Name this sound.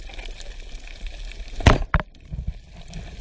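water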